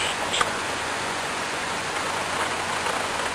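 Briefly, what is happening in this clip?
Steady rush of creek water flowing.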